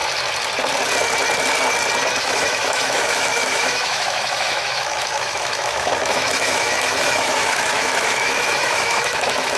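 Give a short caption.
A few knocks.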